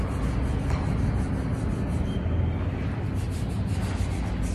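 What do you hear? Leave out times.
Steady low hum of the gym with faint rubbing and a few light clicks of handling.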